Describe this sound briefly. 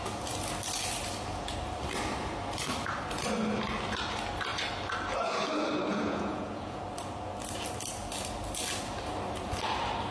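Giant panda chewing bamboo stalks: irregular sharp crunches and snaps, sometimes several in quick succession, with a few longer crunching stretches.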